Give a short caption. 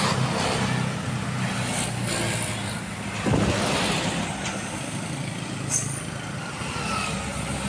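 Road traffic of motor scooters and cars driving past with engines running.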